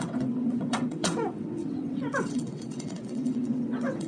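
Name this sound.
metal clinks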